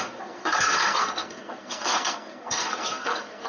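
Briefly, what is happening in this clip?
Steel kitchen dishes and utensils clinking and clattering as they are handled and set down.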